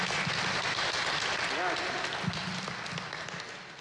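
Audience applauding, a dense patter of claps with a few voices calling out; it fades out over the last second or so.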